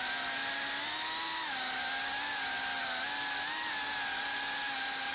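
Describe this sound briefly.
Brushless motors and propellers of a small FPV cinewhoop drone, heard from the camera it carries: a loud whine that dips and rises a little in pitch as the throttle changes, over a steady rushing hiss.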